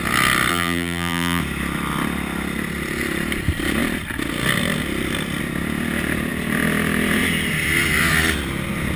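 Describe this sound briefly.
Motocross dirt bike engine running hard through a lap, revving up and dropping off again and again with the throttle and gear changes.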